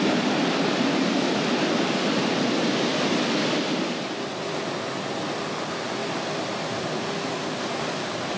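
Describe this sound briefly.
A large waterfall in heavy flow.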